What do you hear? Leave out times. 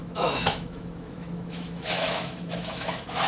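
Someone rummaging nearby to fetch some bullets: a few short rustling and scuffing noises over a steady low hum.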